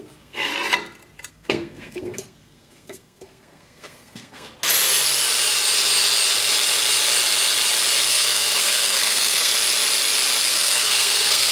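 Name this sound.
angle grinder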